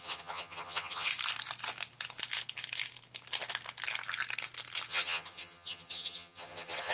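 Crinkling of a foil Pokémon booster pack wrapper being handled: a quick, irregular run of small crackles throughout.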